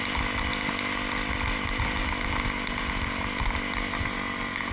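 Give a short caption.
2001 Yamaha YZ426F four-stroke single-cylinder dirt bike engine running at a fairly steady throttle, heard through a helmet-mounted camera.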